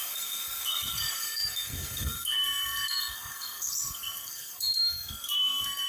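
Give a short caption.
A hanging tube wind chime ringing in strong wind, its clear tones overlapping and sounding again and again.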